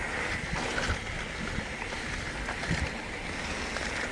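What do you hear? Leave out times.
Wind rushing over the camera microphone as a mountain bike rolls fast down a dirt singletrack, with tyre noise on the dirt and a few sharp knocks and rattles from the bike over bumps.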